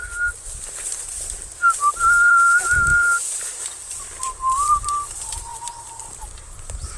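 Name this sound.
whistling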